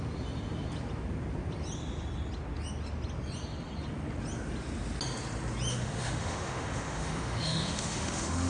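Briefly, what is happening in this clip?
Outdoor ambience of birds chirping again and again over a steady low rumble.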